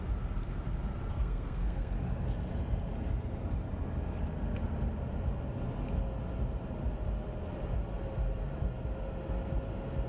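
Road and engine noise heard inside a moving car: a steady low rumble, with a faint steady hum coming in about halfway through and sinking slightly in pitch.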